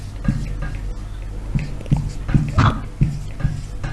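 Dry-erase marker squeaking on a whiteboard in a series of short strokes as words are written.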